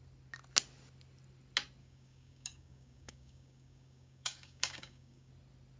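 A handful of sharp clicks and snaps at irregular intervals, the loudest about half a second in and two close together near the end, over a steady low hum.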